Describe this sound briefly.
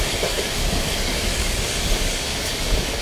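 Passenger train running round a curve, heard from an open coach door: a steady rumble of wheels on track.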